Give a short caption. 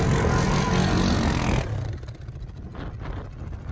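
ATV engine running under throttle with a loud rushing noise.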